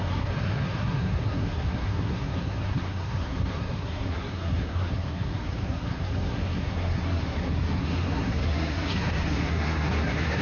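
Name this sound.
dump truck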